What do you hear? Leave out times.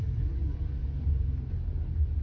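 Jeep Gladiator crawling slowly over a rocky trail, heard from inside the cab: a steady low engine and drivetrain rumble.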